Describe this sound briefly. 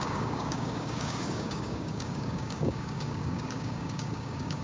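Steady vehicle and road noise while driving alongside a buffalo cart, with wind on the microphone and a run of light clicks throughout.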